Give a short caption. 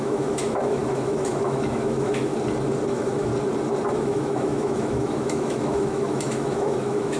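Beko WDC7523002W washer-dryer running its drying cycle: a steady hum from the machine as the drum turns, with irregular light clicks and knocks as the load tumbles against the drum.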